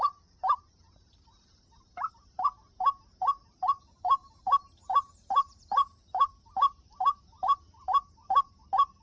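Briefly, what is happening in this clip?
A white-breasted waterhen's call.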